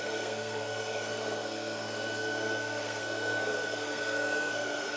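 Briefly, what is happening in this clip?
Fanuc Tape Drill Model F CNC milling machine, converted to Mach3 control, with its spindle running and an end mill cutting a metal part under flood coolant: a steady whirring with a constant high whine and low hum.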